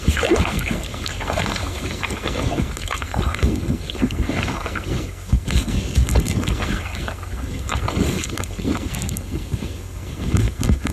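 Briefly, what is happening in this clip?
Kayak paddling on calm water: irregular small splashes and drips from the paddle strokes over a low wind rumble on the microphone.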